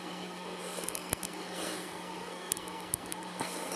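A few faint clicks and crackles from a 3D-printed Taulman 618 nylon gear being twisted by hand, its printed layers starting to delaminate, over a steady low hum.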